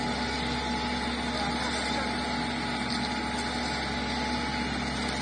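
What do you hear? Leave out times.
Diesel engines of heavy construction machinery, an excavator and a self-loading concrete mixer, running steadily with a low rumble and a steady hum.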